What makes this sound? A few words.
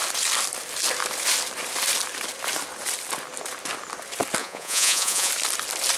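footsteps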